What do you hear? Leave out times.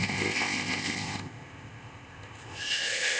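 A hand-held turning chisel cuts into a large wooden blank spinning on a lathe, giving long passes of rasping scrape. A few short pauses leave only the steady hum of the lathe motor.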